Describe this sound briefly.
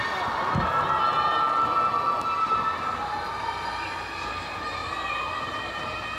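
Crowd cheering.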